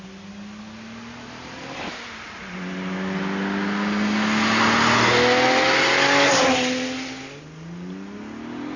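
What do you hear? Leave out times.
Nissan Skyline R33 GT-R's twin-turbo straight-six revving hard through the gears, its pitch climbing and dropping back at each shift.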